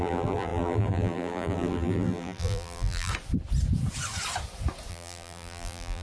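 Close rubbing and rustling handling noise, with a few sharp clicks and scrapes about three to four and a half seconds in.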